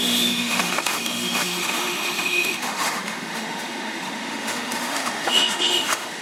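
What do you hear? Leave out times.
Clear plastic packaging tray and cardboard toy box being handled and pulled apart, with irregular crinkling and crackling, over a steady low hum.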